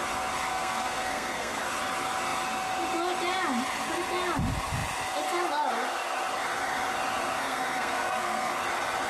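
Handheld hair dryer running steadily on a blowing setting, a constant rush of air with a steady motor whine.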